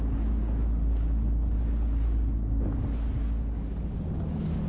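Yamaha 25 hp outboard pushing an inflatable boat across choppy sea, a steady engine drone under heavy wind buffeting on the microphone and water splashing against the hull. The engine note drops slightly lower near the end.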